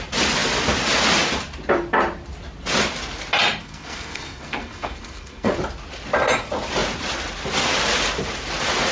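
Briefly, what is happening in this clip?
Steel pins and die clinking and clanking against the frame of a 12-ton hydraulic pipe bender as they are pulled and reset.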